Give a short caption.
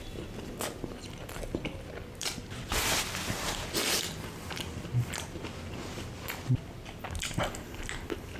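Close-miked eating: a person biting into and chewing cheese-burst pizza topped with paneer and dipped in makhani gravy. Irregular crunches and wet mouth clicks.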